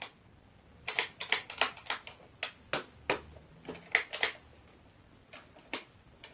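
Irregular sharp plastic clicks and rattles from a toy Nerf blaster being handled and worked to clear a jam. The clicks come thickest in the middle and thin to a few single clicks near the end.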